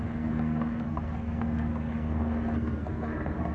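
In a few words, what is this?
bird nestlings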